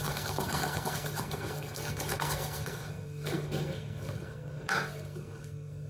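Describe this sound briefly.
Wire whisk beating wet brownie batter in a bowl: fast, continuous scraping and clicking against the bowl's sides.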